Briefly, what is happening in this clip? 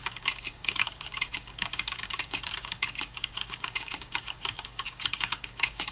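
Fast touch typing at about 70 words per minute on a Noppoo Choc Mini mechanical keyboard with linear Cherry MX Red switches and thick POM Cherry-profile keycaps: a dense, rapid run of keystrokes with a few brief pauses.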